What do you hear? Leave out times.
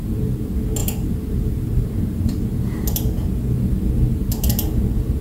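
Computer mouse clicking: about ten scattered clicks, a few in quick pairs.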